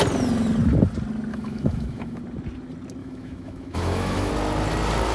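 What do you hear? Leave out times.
Knocks and bumps in an inflatable dinghy.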